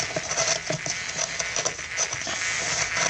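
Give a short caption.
Hand carving tool cutting into soft ayous wood: a rapid, irregular run of small scraping and chip-snapping clicks as the blade takes off shavings.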